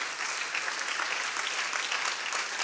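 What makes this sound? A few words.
applause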